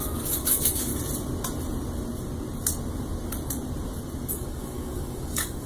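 Light scratching and a handful of sharp little clicks as protective backing is peeled and picked off a small laser-cut acrylic printer part by hand, over a steady background hiss.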